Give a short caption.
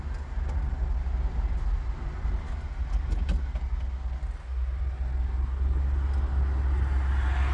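Kia Towner mini truck's small three-cylinder engine, running on a swapped-in 250cc motorcycle carburetor, pulling the truck along the road, heard from inside the cab.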